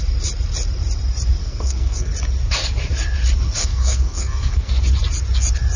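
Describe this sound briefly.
Straight razor scraping across the scalp, shaving off hair in repeated short, quick strokes.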